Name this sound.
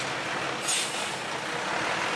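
truck engine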